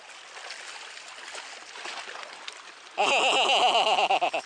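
Seawater lapping and splashing against the rocks at the foot of a seawall. About two and a half seconds in comes a loud wavering, voice-like tone that lasts about a second and a half.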